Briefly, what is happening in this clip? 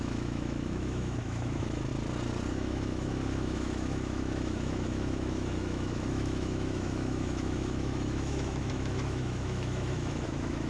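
Honda Recon ES 250 ATV's single-cylinder four-stroke engine running at low trail speed.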